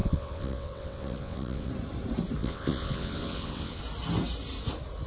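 Miele canister vacuum cleaner running with a steady motor whine, its wand nozzle knocking on a wood floor a few times. About halfway through, a louder rush of air lasts about two seconds as underwear is drawn against the nozzle.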